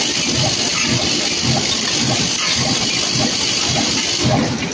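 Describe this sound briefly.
Steel lag screws clattering and rattling as they tumble in a rotating perforated steel drum and spill into a pile of screws, over the steady running of the screw-making machine.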